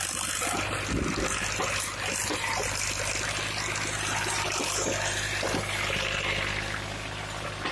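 Fiat 480 tractor's three-cylinder diesel engine running steadily under load while pulling a nine-tine cultivator through dry soil, with a rough hiss and many scattered clicks over the engine drone.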